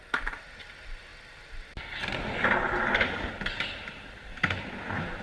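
Skateboard wheels rolling across a wooden half-pipe ramp, starting about halfway through and loudest just after it starts, with a few sharp clacks of the board near the end. Before that, a faint hall background with a single click.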